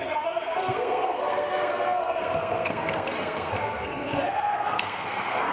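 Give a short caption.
Handball match in a sports hall: many voices shouting and cheering, with a few sharp thuds of the ball bouncing and striking during play.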